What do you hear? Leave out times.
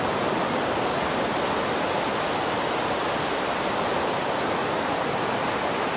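Ocean surf breaking and washing up on a sandy beach.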